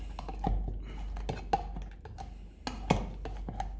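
Cocktail muddler pounding and grinding strawberries and leaves into a paste in a mixing vessel: a run of irregular knocks and scrapes, with a sharper knock a little under two seconds in and another about three seconds in.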